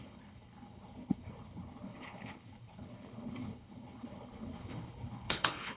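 Pliers twisting copper wire ends together in a junction box: faint clicking and scraping of the metal jaws on the wire, with a few louder sharp clicks near the end.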